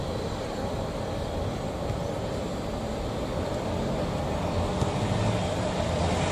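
Steady outdoor background rumble with no distinct events, growing slightly louder near the end.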